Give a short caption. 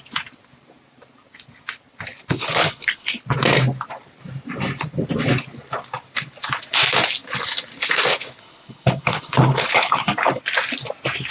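A cardboard box of hockey card packs being opened and the packs handled.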